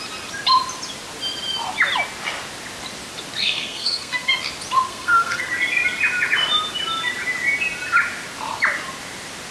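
Several birds singing and calling: a busy scatter of short chirps and whistles, some sliding steeply down in pitch, at a moderate level.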